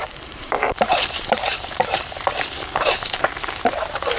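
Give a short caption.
Wooden spatula scraping and tapping against a titanium non-stick skillet in irregular strokes as ground meat and eggs are stirred and scrambled, with a faint sizzle of frying underneath.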